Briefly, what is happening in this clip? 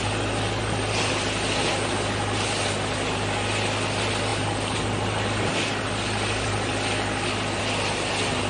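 Longtail boat's engine running steadily underway, a low drone, under a constant rush of wind and water against the moving hull.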